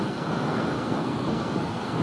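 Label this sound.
motorcycle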